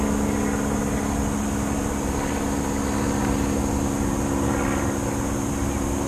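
A steady engine drone: a few held low tones over a low rumble, unchanging throughout.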